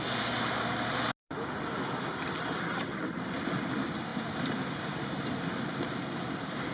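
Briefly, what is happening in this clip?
4x4s driving through a muddy, water-filled track: a steady rush of splashing water and engine noise, with wind on the microphone.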